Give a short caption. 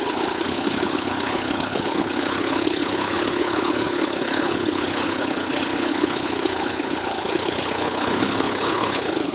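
Small motorbike engine running steadily at low to moderate revs while riding a rough dirt trail, with frequent small knocks and rattles from the bumps.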